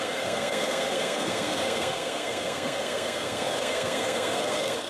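Range Rover heater blower motor and fan running on battery power with a steady whir and a faint high whine. The power is cut about four and a half seconds in and the fan spins down. The motor has just been freshly oiled and runs well, though the owner notes an annoying tick.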